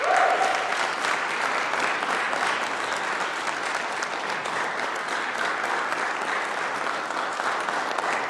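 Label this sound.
applause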